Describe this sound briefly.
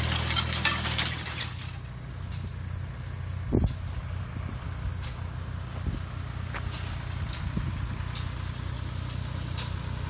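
Tractor engine running steadily while the Kadıoğlu EKO sensor-controlled tree-row hoe's blade attachment churns through soil and weeds.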